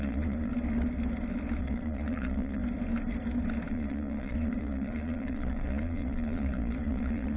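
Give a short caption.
Steady low rumble of wind and road noise on the microphone of a rear-facing action camera on a moving bicycle, with a constant hum underneath.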